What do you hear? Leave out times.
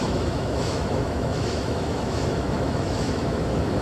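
Steady low rumble and hiss inside an LNG carrier's wheelhouse while the ship steams through a Force 9 gale.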